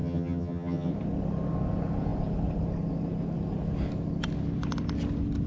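Steady low hum of a boat motor running, with a few light clicks about four to five seconds in.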